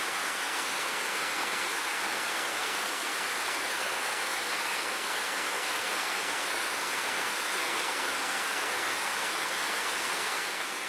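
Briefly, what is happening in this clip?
Steady heavy rain on a window and roof: a dense, even hiss with no single drops standing out.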